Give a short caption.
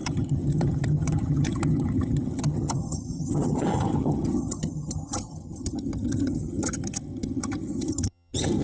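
Wood fire crackling, with scattered sharp pops over a steady low rush.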